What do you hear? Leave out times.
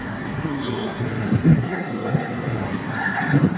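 Crows cawing in several short runs of harsh, repeated calls through the whole stretch, over a steady low background rumble.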